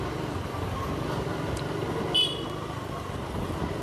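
Motorcycle engine running steadily under way, with road noise, and a short high horn toot about halfway through.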